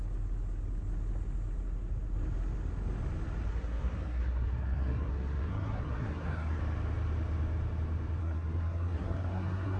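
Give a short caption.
A vehicle driving slowly along a paved road: a steady low engine and road rumble, whose pitch shifts a little several times.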